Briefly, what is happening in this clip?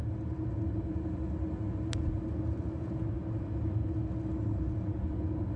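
Car tyres rolling on grooved concrete bridge pavement, heard from inside the cabin.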